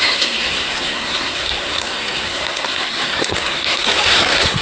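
Skis hissing and scraping as they slide through deep snow on a downhill run, with many small scattered clicks and crackles. The hiss swells at the start and again about three and a half to four and a half seconds in.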